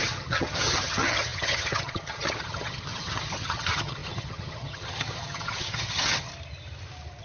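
Muddy water sloshing and splashing in irregular bursts, loudest about a second in and again near the end, as a catfish is let go into a bucket of water and hands dig through wet water hyacinth stems and mud.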